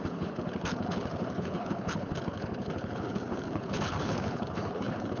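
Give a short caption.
Small rail excursion car running slowly along the track, its engine running steadily, with frequent sharp clicks and knocks from the wheels on the rails.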